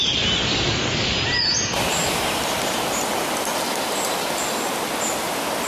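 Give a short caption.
Woodland outdoor ambience: a steady faint hiss with scattered small clicks and tiny high blips.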